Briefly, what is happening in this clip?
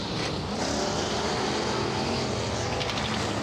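Several dirt-track factory stock cars racing, their engines loud and continuous.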